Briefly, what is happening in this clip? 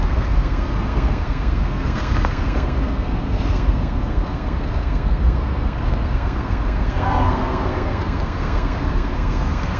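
Steady city traffic noise: a continuous low rumble of passing vehicles.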